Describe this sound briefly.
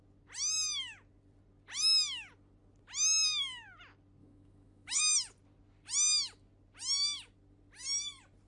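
Young kitten mewing.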